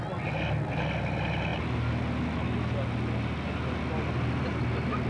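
Pro Stock pulling tractor's turbocharged diesel engine idling steadily, its tone shifting to a different steady pitch about one and a half seconds in, with a faint PA voice in the background early on.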